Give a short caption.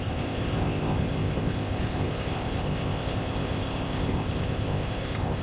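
Classic racing motorcycle engine running hard at race pace, loud and continuous, its pitch climbing and falling with throttle and gear changes.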